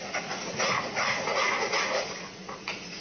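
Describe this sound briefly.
Spatula stirring thick, cooking mango pulp in a coated pan.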